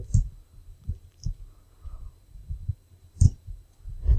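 Soft, irregular low knocks and clicks from a computer mouse and desk as the 3D view is orbited, with one sharper click about three and a half seconds in.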